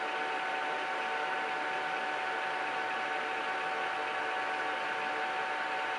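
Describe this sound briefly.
Kingston HL4000 engine lathe running steadily with a whine of several held tones.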